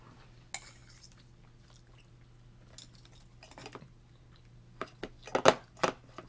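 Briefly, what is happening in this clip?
Toddler's metal fork clicking and knocking against a plastic high-chair tray and plate.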